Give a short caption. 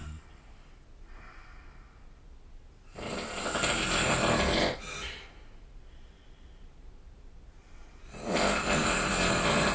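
A person snoring loudly.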